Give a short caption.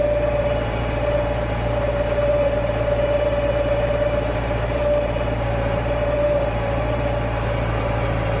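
Tümosan 8280 tractor engine running steadily under load while pulling a four-furrow reversible plough through the soil.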